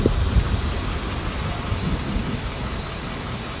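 Wind buffeting the microphone, an irregular rumbling rush heaviest in the low end, that cuts off abruptly near the end.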